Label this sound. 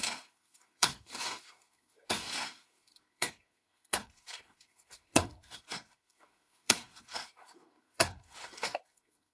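digging tool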